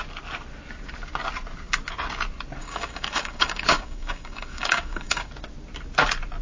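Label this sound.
plastic packaging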